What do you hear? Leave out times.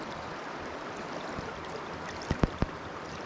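Steady rush of river current flowing past the wader.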